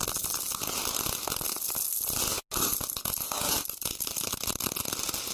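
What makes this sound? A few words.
static noise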